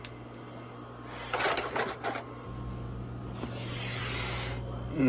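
Rustling and handling noise about a second in, then a steady hiss, and near the end a short hum from the person that slides down in pitch.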